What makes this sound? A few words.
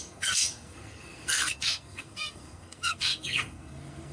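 budgerigar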